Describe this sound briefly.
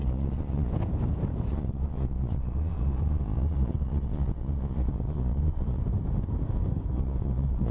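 Steady wind rush buffeting a helmet-mounted microphone on a motorcycle cruising at highway speed, with the motorcycle engine's drone faintly under it, its pitch drifting slightly.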